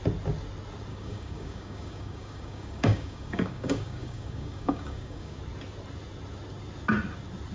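Thermomix TM6 plastic lid being handled and fitted onto the stainless steel mixing bowl: a string of light, separate knocks and clicks, the sharpest one near the end as the lid is pressed down into place.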